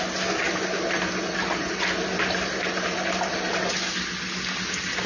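Kitchen tap running into a sink full of water while a hand swishes collard greens around in it, with small splashes throughout: the greens being agitated in the wash water to loosen grit.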